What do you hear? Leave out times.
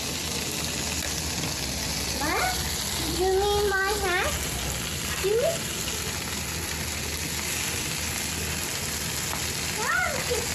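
Chicken drumsticks sizzling steadily on a wire grill over a charcoal barbecue. A high-pitched voice speaks at intervals over the sizzle.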